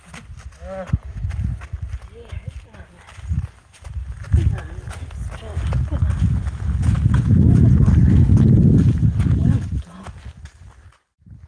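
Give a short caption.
A horse's hooves stepping on gravel as it is led at a walk.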